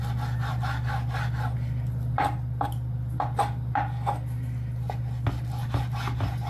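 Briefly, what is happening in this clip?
Chef's knife slicing raw bacon on a wooden cutting board: irregular sharp knocks of the blade on the wood, with sawing, rubbing strokes between them. A steady low hum runs underneath.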